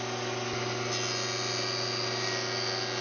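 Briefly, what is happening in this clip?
Woodworking jointer running with a steady motor hum.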